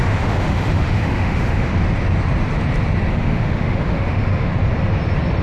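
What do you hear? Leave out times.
Jet aircraft engine running steadily at power during a ground engine test, a continuous even rushing noise.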